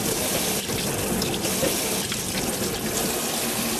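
Kitchen faucet running steadily into a stainless steel sink, the stream splashing over hands and a paintbrush being rinsed.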